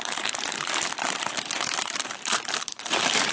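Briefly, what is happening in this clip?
A clear plastic bag crinkling as hands pull a red plastic model-kit runner out of it.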